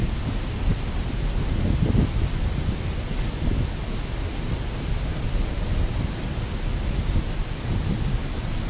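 Waterfall rushing steadily, an even hiss of falling water, with a couple of brief low rumbles.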